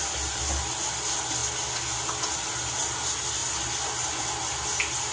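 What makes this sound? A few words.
water tap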